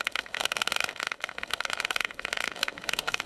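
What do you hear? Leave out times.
Cyclocross bike ridden fast over bumpy grass and dirt, heard from a seat-mounted camera.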